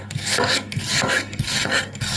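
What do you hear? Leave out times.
Kitchen knife chopping onion on a cutting board.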